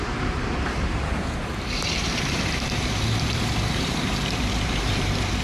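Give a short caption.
Water and coil-cleaner foam hissing out of a hose-end foam sprayer onto a metal mesh filter.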